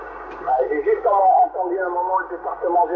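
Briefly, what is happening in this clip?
Voices received over a Yaesu FT-450 transceiver's speaker on the 27 MHz CB band, thin and tinny. Steady static hiss fills three pauses between the transmissions.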